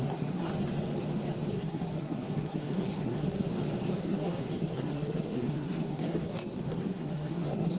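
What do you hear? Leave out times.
Cabin noise of an Airbus A320-232 taxiing slowly: a steady hum from its IAE V2500 engines and air system.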